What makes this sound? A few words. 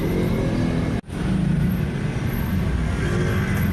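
traffic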